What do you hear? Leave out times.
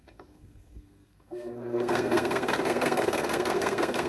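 Domestic electric sewing machine zigzag-stitching through coiled cotton rope, running in bursts.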